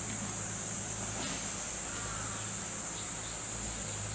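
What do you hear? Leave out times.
Steady, high-pitched drone of insects singing, over a low steady hum.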